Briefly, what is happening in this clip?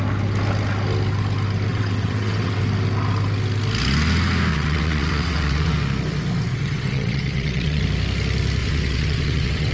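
XtremeAir XA-41 aerobatic plane's piston engine and propeller running steadily at low power on the ground.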